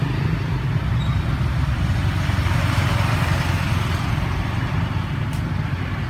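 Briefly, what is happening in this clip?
Low engine rumble of motor traffic passing nearby, swelling and fading.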